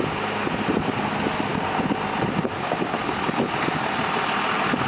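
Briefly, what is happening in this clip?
1999 Dodge Ram's 24-valve Cummins diesel running as the truck approaches over gravel, growing louder, with crackling from the tyres on the stones.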